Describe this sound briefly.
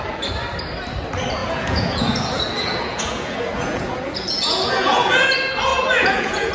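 Basketball bouncing on a hardwood gym floor during play, with a few sharper knocks, under steady spectator chatter echoing in a large gymnasium.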